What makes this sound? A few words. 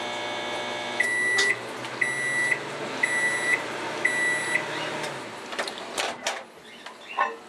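microwave oven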